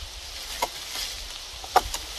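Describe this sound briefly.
Dry leaves and brush rustling and crackling as a dead porcupine is handled and pulled up out of the undergrowth.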